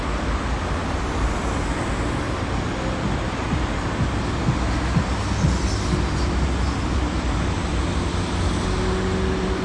Rijeka Kawasaki Park Pecine Lenac